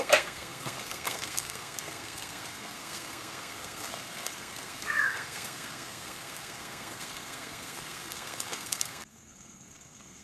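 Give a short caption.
A few sharp metallic clicks as a hand tool works at the exposed clutch and gear parts of a Honda CM125T engine, over a steady hiss.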